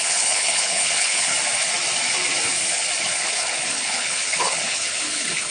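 Tilapia steaks sizzling steadily as they shallow-fry in hot oil in an aluminium kadai.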